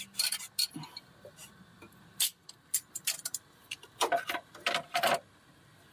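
Pliers and metal engine parts clicking and clinking as a coolant hose clamp is worked loose in a car engine bay: a run of sharp metallic clicks, with a quick cluster about four seconds in.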